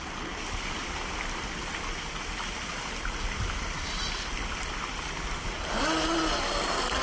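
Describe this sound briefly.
Creek water running, with a few sharp knocks.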